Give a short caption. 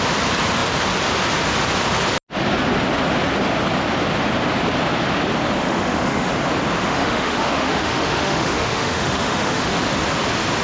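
River rapids rushing in a loud, steady roar of white water.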